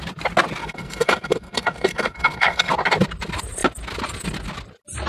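Dry waste and grit being scooped up by hand off a rough floor and dropped into a bowl, heard as irregular scrapes and small clicks.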